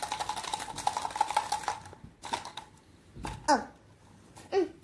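Small clear plastic container shaken hard by hand, its contents rattling in fast, dense clicks for about two seconds, then a few short sounds that slide down in pitch.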